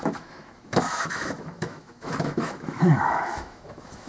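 Handling noise from a fiberglass model-airplane fuselage being lifted and turned: rustling and scraping with a few sharp knocks.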